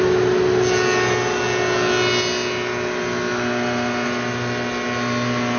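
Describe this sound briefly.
A Powermatic shaper's 5 hp motor running with a steady hum.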